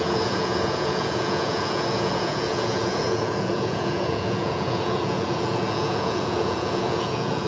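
Gas blowtorch flame burning with a steady rushing noise.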